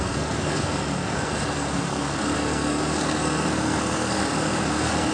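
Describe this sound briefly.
Dune buggy engine running steadily as the buggy drives across sand, heard from on board in the open cockpit.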